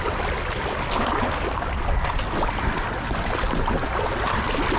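Sea water lapping and splashing against a small fishing boat's hull, with a low steady rumble and a few scattered light knocks and clicks.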